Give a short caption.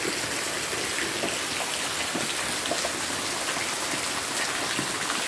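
Heavy rain falling steadily.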